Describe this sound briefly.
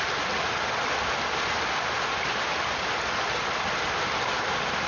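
The Boise River in spring flow, rushing steadily over a shallow riffle and a submerged log: a constant, even hiss of moving water.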